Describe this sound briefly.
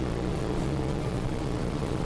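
Cabin sound of a New Flyer XDE40 hybrid city bus under way, with its Cummins L9 diesel and Allison EP40 hybrid drive running.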